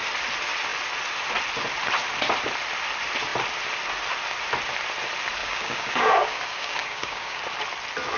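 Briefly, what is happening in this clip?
Sliced red onions sizzling as they caramelize in a cast-iron skillet, a steady frying hiss.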